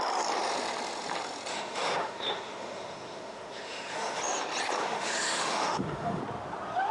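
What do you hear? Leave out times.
Hobbywing brushless electric motor of an HPI Blitz RC short-course truck whining in three bursts, its pitch rising as the truck accelerates.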